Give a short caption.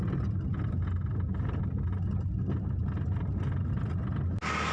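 Low, steady engine and road rumble heard from inside a moving car's cabin.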